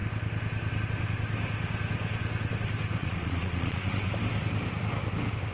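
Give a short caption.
Kawasaki KVF360 Prairie ATV's single-cylinder four-stroke engine running steadily at an even pitch, close up, with no revving.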